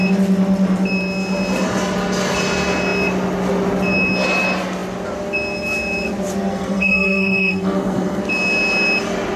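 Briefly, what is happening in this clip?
Goods lift motor humming steadily as the loaded cage rises up its mast.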